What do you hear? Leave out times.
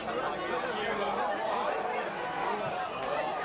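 Crowd chatter: many spectators talking over one another at a football match, with no single voice standing out.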